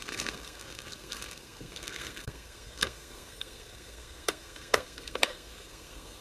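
Plastic dry-aging bag crinkling as it is handled, then four sharp clicks as the FoodSaver vacuum sealer's lid is pressed down and latched shut.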